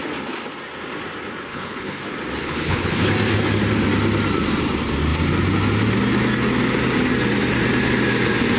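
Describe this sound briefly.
Heavy diesel engines of a tipping dump truck and a crawler bulldozer running.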